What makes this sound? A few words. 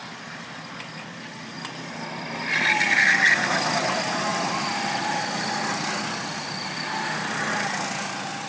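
go-kart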